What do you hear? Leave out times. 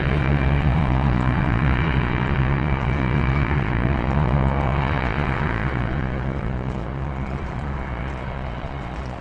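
Airbus A320 jet engines spooling up for takeoff.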